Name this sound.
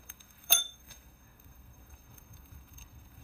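call bell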